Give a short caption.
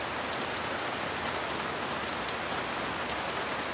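Steady heavy rain falling on a surface, an even wash of sound sprinkled with scattered individual drop ticks.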